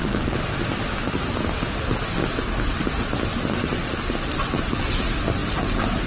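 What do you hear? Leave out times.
Steady rain falling on an umbrella overhead: many small, separate drop hits over an even hiss.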